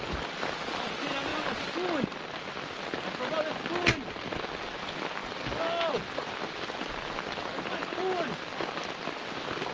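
Steady rain falling, with a sharp knock about four seconds in.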